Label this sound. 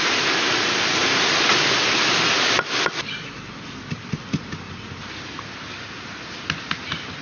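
stone slabs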